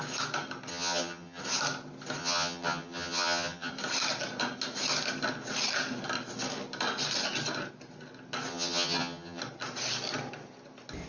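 Peeled raw potato being sliced on the blade of a stainless steel chips cutter over a bowl of water: a run of faint scraping strokes, about two a second, with a short pause about seven and a half seconds in.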